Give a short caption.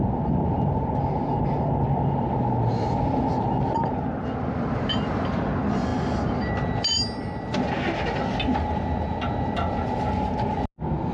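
A steady low rumble with scattered clicks and knocks as a hand and arm work among metal parts under a truck, reaching for an oxygen-sensor plug.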